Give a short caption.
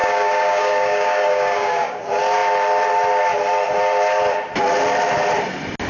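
Victorian Railways short-bell five-chime steam locomotive whistle blowing a series of blasts, several notes sounding together as one chord, with a hiss of steam.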